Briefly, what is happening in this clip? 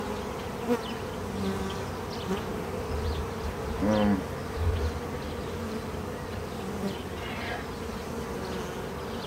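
Honeybees buzzing in a steady hum around an open hive, with occasional short knocks and rustles as the wooden frames are handled.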